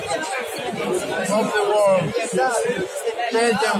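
Speech: a man talking over the chatter of a crowd.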